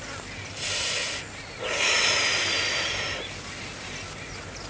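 A man drawing on a cigarette and blowing out smoke: a short breathy puff about a second in, then a longer, louder drag lasting about a second and a half.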